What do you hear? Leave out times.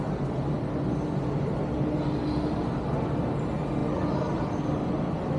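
Steady indoor ambience of a large shopping mall: a constant low hum with a faint held tone from the building's ventilation and air conditioning.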